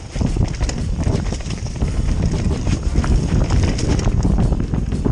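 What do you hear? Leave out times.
Mountain bike riding fast down a dirt trail: tyres rumbling over the ground, with a constant clatter of knocks and rattles from the bike as it bounces over bumps.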